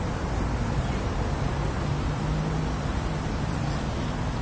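Wind buffeting a phone's microphone outdoors: a steady, loud rushing noise heaviest in the low end, with traffic rumble mixed in.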